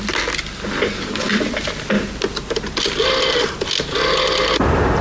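Irregular mechanical clicks and knocks, with a short buzzing tone about three seconds in, then an abrupt change near the end to a steady low rumble.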